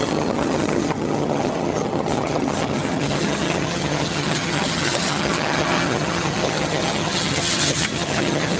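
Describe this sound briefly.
Loaded refrigerated boxcars of a freight train rolling past at close range.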